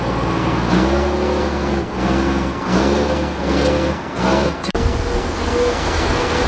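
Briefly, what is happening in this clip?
Heavy diesel earthmoving machine running under load, with a steady whine over the engine's rumble and scattered metallic clanks and knocks.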